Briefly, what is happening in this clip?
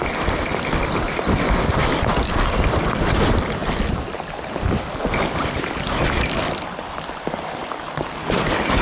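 Spinning fishing reel being cranked on a retrieve: a light mechanical whirring with small clicks from the handle and gears.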